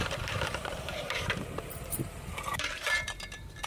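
Perforated metal skimmer scooping hard-boiled eggs out of a pot of hot water and tipping them onto a metal plate: a run of sharp clinks and knocks of metal on metal and eggs on metal, loudest about three seconds in.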